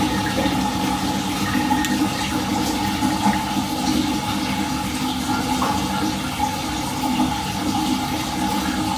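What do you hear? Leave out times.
Water swirling in a whirlpool down a drain, a steady rush of draining water that runs on without a break: the drain is flowing freely, its pipe unclogged.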